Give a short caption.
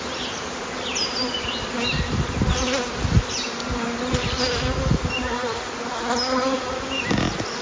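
A mass of honey bees from a freshly shaken-in package buzzing steadily around the open hive, a continuous hum.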